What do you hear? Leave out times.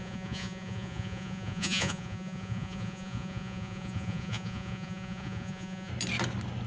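A steady low mechanical hum, with scattered light clicks and knocks of pots and utensils.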